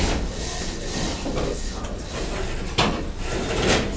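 Window blinds being lowered: a continuous sliding, mechanical noise with sharper clicks near the start and again about three seconds in.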